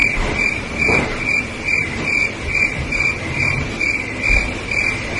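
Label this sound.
chirp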